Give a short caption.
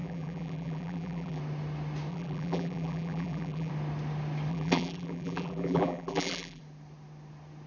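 A freight train of covered hopper wagons rolls past.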